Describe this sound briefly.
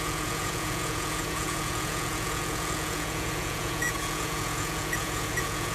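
2007 GMC Yukon's V8 engine idling steadily, with a steady whine over the running, as its newly installed alternator charges at about 14.7 volts.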